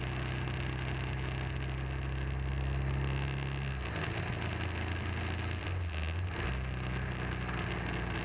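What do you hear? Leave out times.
BMW F650 motorcycle engine running at steady road speed, heard from on the bike along with wind and road noise.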